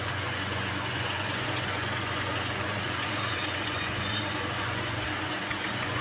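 A steady low machine hum with a constant pitch, with a few faint ticks.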